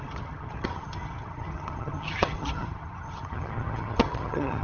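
Tennis ball strikes: a few sharp knocks of ball on racket or court, the loudest a serve being hit about four seconds in, over a steady low rumble.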